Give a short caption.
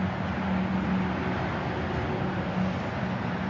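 A steady low hum over a constant wash of background noise, without a break.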